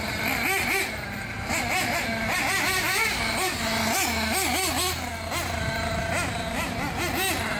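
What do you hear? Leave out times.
Small nitro engine of an RC buggy revving up and down over and over as the car accelerates and brakes, a high-pitched buzzing whose pitch swoops many times.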